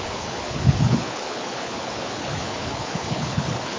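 Steady rustling hiss of wind through woods, with a few soft low bumps, the strongest about a second in.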